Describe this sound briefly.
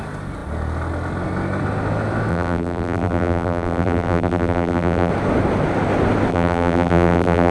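Motorcycle engine accelerating.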